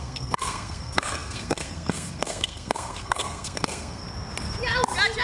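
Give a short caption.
Pickleball paddles striking the hard plastic ball during a rally: a string of sharp, hollow pocks at irregular intervals.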